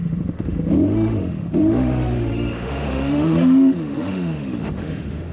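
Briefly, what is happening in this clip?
Kawasaki four-stroke motocross bike running hard under the rider, its engine revving up and down over and over through the gears, with brief drops where the throttle is chopped.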